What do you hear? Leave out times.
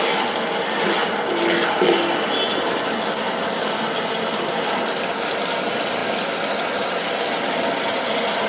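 Coconut milk sizzling and bubbling steadily in a nonstick pan over low flame as it cooks down and the coconut oil separates out.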